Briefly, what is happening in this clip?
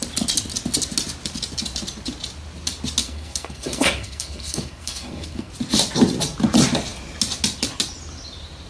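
Dachshund's claws clicking and scrabbling on a laminate floor as it hops and spins about, in scattered quick runs of ticks.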